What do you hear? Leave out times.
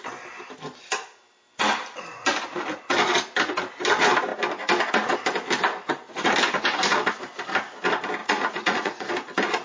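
Metal hand tool scraping and scratching at a stainless steel sink deck around a faucet mounting hole, in repeated runs of rapid scraping with short pauses between them.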